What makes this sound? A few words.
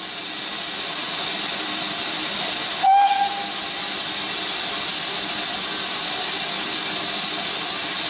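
steam locomotive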